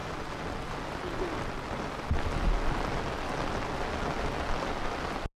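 Heavy rain falling steadily, with a brief low thump a little over one and a half seconds in; the sound breaks off abruptly near the end.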